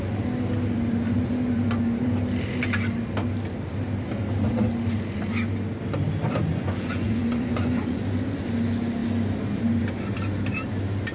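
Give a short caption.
Two metal spatulas chopping and scraping an ice cream mixture on a steel cold plate, with frequent irregular clicks and scrapes of metal on metal. A steady low hum runs underneath.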